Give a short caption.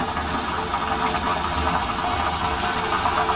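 Pot of boiled cauliflower being drained into a strainer at the sink: the hot cooking water pours off in a faint, steady run.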